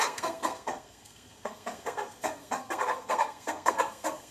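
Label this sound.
chicken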